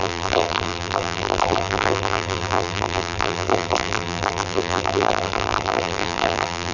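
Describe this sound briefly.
Popcorn kernels crackling as they heat in a dry cast-iron kazan.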